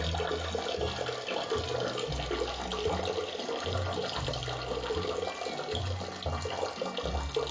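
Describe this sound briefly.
Bathroom sink tap running, water splashing steadily into the basin, with a low bass line changing in steps underneath.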